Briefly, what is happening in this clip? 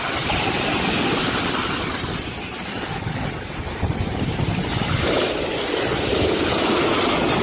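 Shallow surf washing up the sand around bare feet and drawing back, swelling and fading in three surges.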